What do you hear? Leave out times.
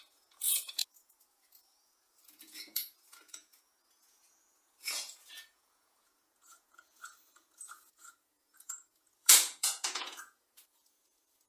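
Bicycle brake parts and tools being handled: scattered short clicks, clinks and scrapes.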